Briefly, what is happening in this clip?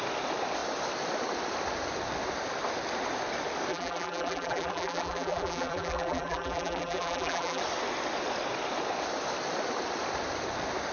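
Rushing river water over rocks and rapids: a steady, even rush with no breaks.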